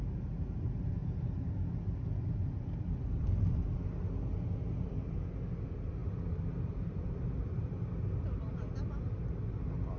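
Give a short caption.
Steady road and engine noise heard from inside a moving car's cabin, mostly deep rumble.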